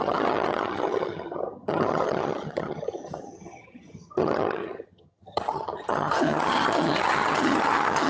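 Table tennis rally: a celluloid-style ping-pong ball clicking off rubber paddles and bouncing on the table. The clicks are interrupted by a couple of brief near-silent gaps in the middle, and a steady hiss sits under them in the last few seconds.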